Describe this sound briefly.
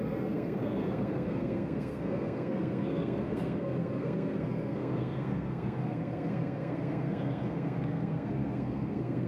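Cabin noise of a diesel railcar: steady engine hum and wheel-on-rail rumble as the train runs in and slows at a station.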